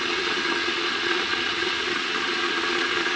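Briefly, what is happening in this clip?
Philips stainless-steel electric kettle heating water: a steady hiss from the heating element and water.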